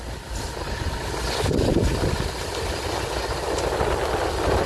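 A car driving along a road, heard from inside the cabin: a steady low rumble of engine and road noise, with a brief louder thump or buffet about one and a half seconds in.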